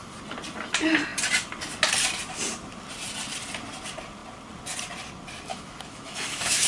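Parchment-paper scrolls rustling and crinkling as they are handled and rolled up, in short irregular bursts.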